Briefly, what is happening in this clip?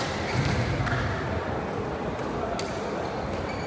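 Badminton rackets hitting a shuttlecock, a few sharp echoing strikes, with short squeaks of court shoes, over a steady murmur of voices in a large sports hall.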